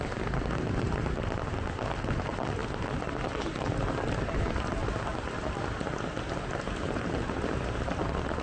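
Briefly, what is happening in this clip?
Steady rain falling on a wet street, with many small drop ticks.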